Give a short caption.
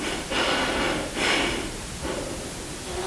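A woman breathing heavily through her nose.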